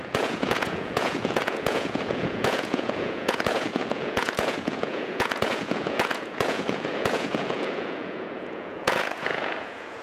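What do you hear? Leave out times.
Weco "Unforgettable" consumer firework battery firing: a fast, near-continuous string of shots and bangs mixed with dense crackling.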